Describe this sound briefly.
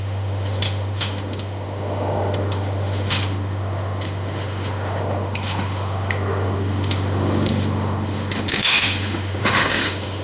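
Nylon zip ties being pulled tight through their ratchets to hold a PEX spacer on the ladder line's wires: a few light clicks of handling.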